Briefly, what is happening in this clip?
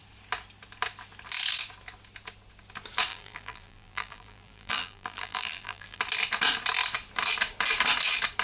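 Small Phillips screwdriver turning out the screws under the battery pack of a Dyson V11 cordless vacuum, giving a run of small clicks.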